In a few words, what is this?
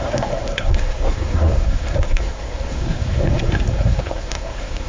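underwater ambience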